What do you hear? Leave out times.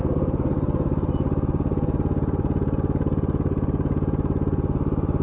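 Small off-road motorbike engine running as the bike rides over rough dirt, mostly steady.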